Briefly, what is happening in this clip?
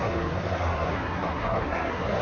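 Street ambience: a steady low traffic hum, with people talking in the background now and then.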